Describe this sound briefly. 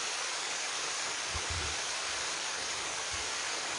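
Waterfall's steady rushing hiss, heard from across the valley.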